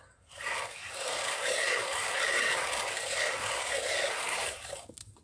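Milk squirting from a goat's teat into a plastic bucket of frothy milk during hand milking: a steady rasping hiss that starts just under half a second in and fades out about four and a half seconds in.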